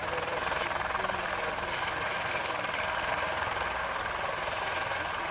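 Several Eurocopter EC120 Colibri helicopters running with rotors turning as they lift off, a steady blend of turbine and rotor noise with a fast rotor beat. Each is driven by a single turboshaft engine.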